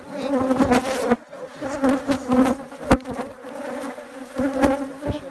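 Honeybees buzzing around an opened hive, a steady hum, with a few sharp clicks and scrapes as a metal hive tool pries at the wooden frames.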